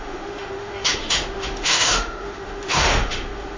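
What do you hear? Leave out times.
Cordless drill/driver run in bursts, driving screws.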